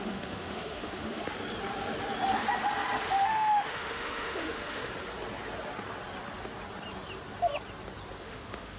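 Steady rushing outdoor noise, with a drawn-out bird call about two and a half seconds in and a brief chirp near the end.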